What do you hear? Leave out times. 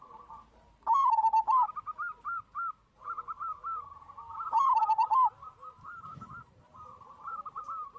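Zebra dove (perkutut) cooing.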